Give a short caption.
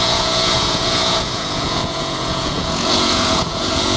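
Dirt bike engine running under way on a dirt trail, its revs rising and falling again and again with throttle and gear changes.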